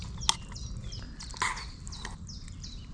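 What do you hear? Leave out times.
Small birds chirping in a quick, continuous run of short falling notes, over a low steady rumble.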